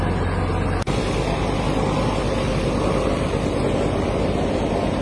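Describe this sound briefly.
Boat engine running steadily with a strong low hum.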